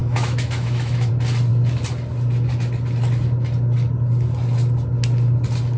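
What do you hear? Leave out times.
Scattered light scratching and rustling clicks from an Indian ringneck parrot moving about on fabric couch cushions close to the phone, over a steady low hum.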